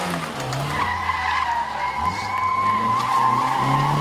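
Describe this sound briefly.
Classic sports cars driving past one after another, engines revving up and dropping back as each accelerates by, with tyres squealing through the turn.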